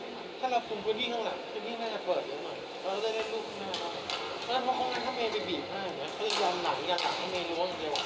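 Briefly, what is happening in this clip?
Speech: a coach talking close up to a badminton player, with a few sharp clicks.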